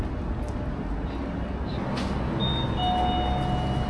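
Road traffic noise: a steady low rumble of passing vehicles, with a few thin, steady high tones joining in during the second half.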